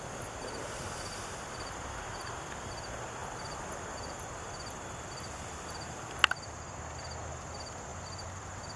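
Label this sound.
insect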